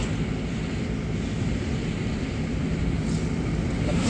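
Steady road and engine noise inside a moving car, with a brief rush as an oncoming truck passes close at the start and another rush of passing traffic about three seconds in.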